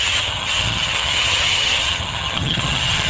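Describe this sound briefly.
Steam tank locomotive No. 403 blowing steam from its cylinder drain cocks.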